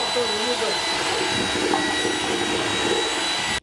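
Electric drill with a mixing paddle running at steady speed in a bucket, stirring plaster mix: a loud, even motor whine that cuts off suddenly near the end.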